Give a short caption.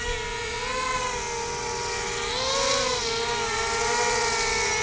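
Mini quadcopter's electric motors and propellers whining steadily.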